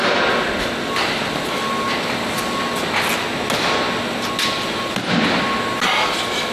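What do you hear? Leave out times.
Several heavy thuds of sandbags landing on a concrete floor, spread out over the stretch. They sit over a steady rushing background noise with a faint held tone.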